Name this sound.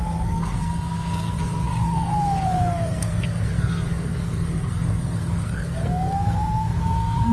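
siren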